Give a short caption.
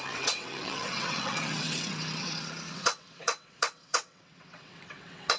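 Hammer striking a steel drift to seat a motorcycle steering-head ball-race cup, in short runs of three or four sharp metallic taps, some with a brief ring.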